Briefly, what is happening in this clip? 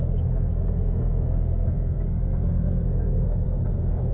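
Scania R450's 13-litre straight-six diesel engine running steadily at low speed, a constant low rumble heard from inside the cab.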